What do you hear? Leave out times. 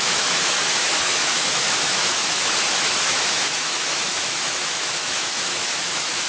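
Waterfall splashing into a pool.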